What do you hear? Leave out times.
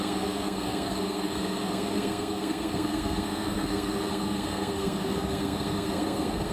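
Hexacopter's electric motors and propellers droning steadily in flight. Several pitches waver slightly up and down as motor speeds shift, over a rough low rumble.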